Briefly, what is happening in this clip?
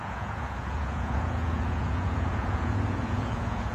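Steady low rumble of road traffic, with a faint engine hum.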